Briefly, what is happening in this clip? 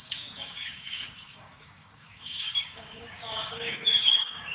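High-pitched chirping animal calls, many short notes that shift in pitch.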